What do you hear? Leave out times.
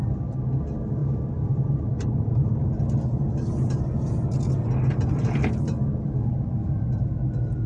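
In-cabin sound of a Nissan Navara Calibre-X pickup driving slowly on a narrow concrete road, its 2.5-litre turbodiesel running with a steady low hum.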